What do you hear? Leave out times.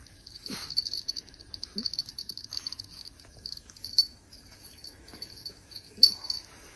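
A small dog lying on its back having its belly rubbed.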